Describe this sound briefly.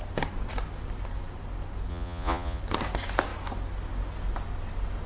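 Scattered light crackles and ticks from a foil packet being handled and put aside, over a steady low hum.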